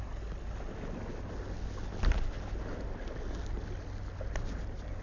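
Wind buffeting the microphone as a steady low rumble, with a knock about two seconds in and two sharp clicks near the end.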